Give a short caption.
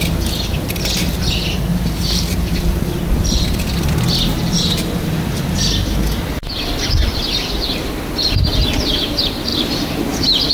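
Small birds chirping faintly, many short high chirps scattered throughout.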